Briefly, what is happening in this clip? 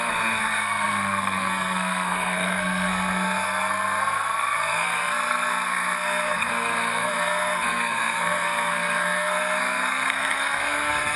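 Inline-four sportbike engine heard from the bike itself, its pitch climbing and falling again and again as the rider accelerates and backs off, with steady wind and road rush underneath.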